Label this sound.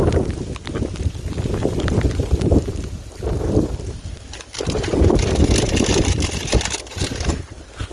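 wind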